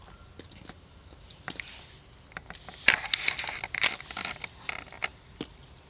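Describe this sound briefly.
Close-up handling noise of plastic toy horse figures and wooden play pieces: scattered clicks and taps.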